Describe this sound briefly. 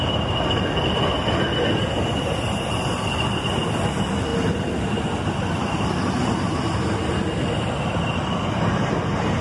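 A dead Class 442 electric unit and vans being hauled past, their wheels rumbling over the rails with a high, thin wheel squeal that comes and goes.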